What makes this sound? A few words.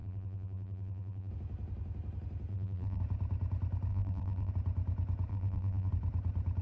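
motorcycle engine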